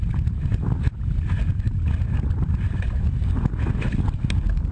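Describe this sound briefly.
Wind buffeting the microphone and water rushing past an OK Dinghy's hull as it sails through choppy waves.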